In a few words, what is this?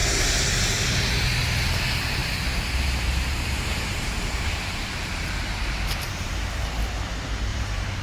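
vehicle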